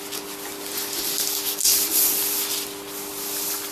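Knife blade rubbing and scraping back and forth against a plastic sheet on a steel bench, easing dried piped icing off the plastic, with small ticks and one sharper click about halfway through.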